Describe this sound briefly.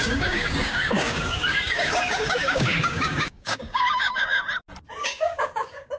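People laughing in short repeated bursts.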